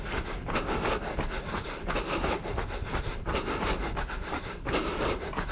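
A runner's footsteps on a paved lane, an even beat of about three a second, with his breathing.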